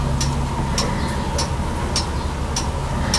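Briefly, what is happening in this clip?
A clock ticking faintly and steadily, with the ticks evenly spaced, and a few short soft rustles in between.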